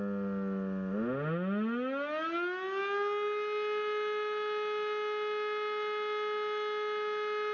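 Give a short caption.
E57 electro-mechanical siren sounding the fire alarm signal, its rotor turning backwards, the wrong way round.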